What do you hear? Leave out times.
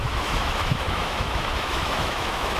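Wind buffeting the microphone in a steady low rumble, over choppy bay water washing and slapping against shoreline rocks.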